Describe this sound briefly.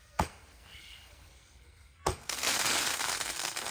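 A 25-shot consumer fireworks cake firing.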